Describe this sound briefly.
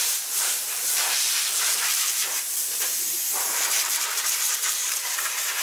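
Compressed-air blow gun hissing in a long, loud, steady blast, with small flickers as the nozzle moves, blowing dry fire-extinguisher powder off an engine block.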